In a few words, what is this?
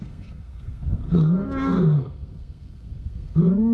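lion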